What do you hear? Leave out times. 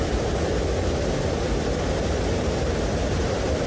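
Ruiru River in flood, over its banks: muddy floodwater rushing and churning in a steady low rushing noise.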